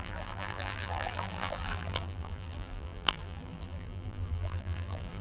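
Hooked carp splashing at the surface of shallow water near the bank for about two seconds. A single sharp click follows a little after two and a half seconds in, over a steady low rumble.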